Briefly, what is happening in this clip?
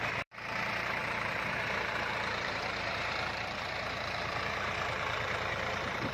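HMT 5911 tractor's diesel engine running steadily while the tractor pulls a leveller across the field.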